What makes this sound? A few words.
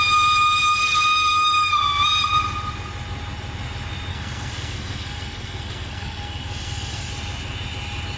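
steam locomotive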